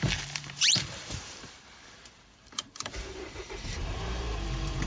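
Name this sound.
car engine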